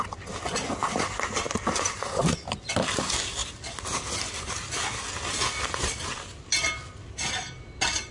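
Bubble wrap and cardboard packing handled by hand: a dense crinkling and crackling of plastic as the parcel is opened and the wrap is pulled apart, then a few short separate rustles near the end.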